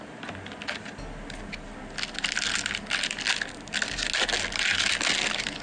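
Foil trading-card pack wrapper crinkling and tearing as it is opened, with a single sharp click about half a second in.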